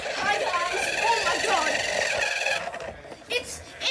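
Small electric motor of a homemade toy truck whining steadily as it drives, with indistinct voices over it; the whine eases off near the end.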